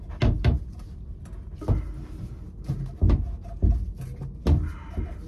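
Copper water pipe being shifted and worked by hand overhead, giving about six irregular sharp knocks and clunks, the loudest about half a second in and again near the end.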